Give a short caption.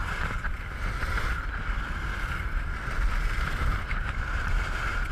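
Wind rushing over a body-mounted camera's microphone, with skis sliding on groomed snow during a downhill run.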